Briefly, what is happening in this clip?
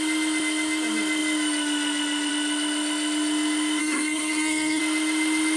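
Compact electric airless paint sprayer switched on.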